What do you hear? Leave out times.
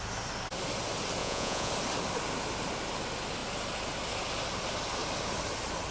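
Heavy rain and splashing floodwater as vehicles drive slowly through flooded streets, the noise changing abruptly several times.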